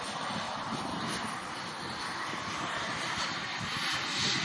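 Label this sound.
jet engine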